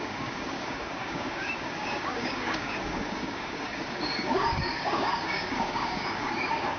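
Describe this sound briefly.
Plains zebras barking their yelping contact calls over the steady rush of the river.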